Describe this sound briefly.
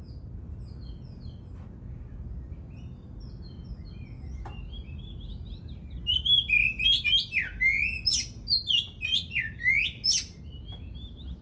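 Oriental magpie-robin (kacer) singing in bursts.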